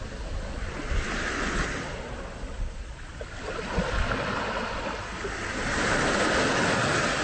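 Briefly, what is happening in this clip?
Calm Mediterranean sea waves washing onto the beach.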